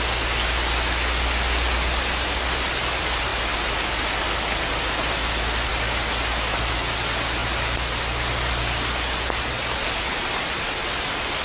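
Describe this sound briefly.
Heavy rain pouring down on dense foliage, loud and uneven with many close drops.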